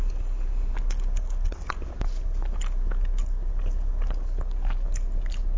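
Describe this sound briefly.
Close-miked eating sounds: chewing with many small wet mouth clicks.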